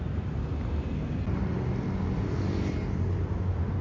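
City street traffic: vehicle engines and tyres running steadily, with one vehicle passing closer about two and a half seconds in.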